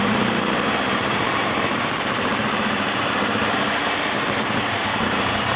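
Electric hand mixer running steadily, its beaters whisking oil-and-milk cake batter with flour to break up lumps and keep air in it; the motor winds down and stops near the end.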